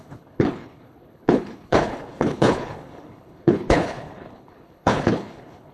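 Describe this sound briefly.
Firework compound cake firing aerial shells.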